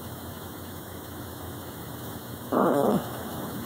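A small long-haired dog lying down gives one short groan about three seconds in, lasting about half a second, over a faint steady hum.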